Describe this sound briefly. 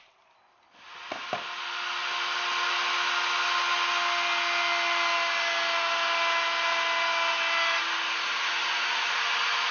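Knocks and clicks as a board is set in a pocket-hole jig.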